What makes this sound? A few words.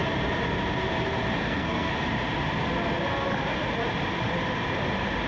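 air compressor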